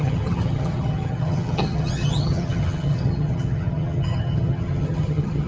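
Scania K230UB single-decker bus's five-cylinder diesel running steadily at low revs, a low rumble heard from inside the cabin. A few brief high squeaks come about one and a half seconds in, and a short high tone comes about four seconds in.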